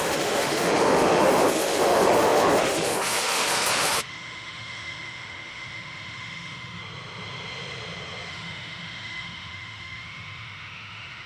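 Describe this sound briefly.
An F-15 Eagle's Pratt & Whitney F100 turbofan running at full power with afterburner lit.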